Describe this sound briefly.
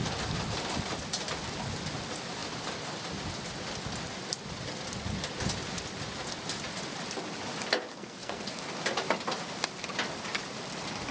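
Heavy rain and hail pelting roof tiles and a garden in a thunderstorm: a dense, steady hiss full of sharp clicks of individual hits.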